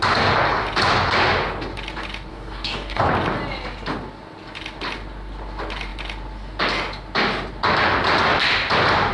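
Flamenco dancers' percussive strikes on a wooden stage, footwork stamps and claps, ringing in the hall. The strikes come singly at first, thin out in the middle, then come quicker, about two a second, near the end.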